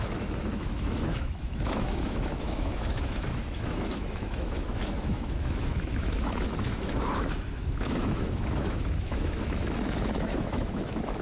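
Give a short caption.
Mountain bike riding down a dirt forest trail: continuous rumble and rattle of tyres rolling over dirt, roots and leaves, with wind buffeting the microphone and scattered sharp knocks from bumps.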